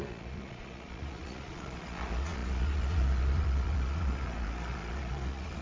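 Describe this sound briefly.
Otis Gen2 elevator car setting off downward.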